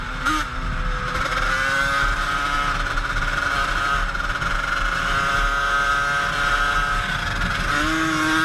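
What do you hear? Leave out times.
Quad bike (ATV) engine running continuously under the rider, its pitch rising and falling as the throttle is worked.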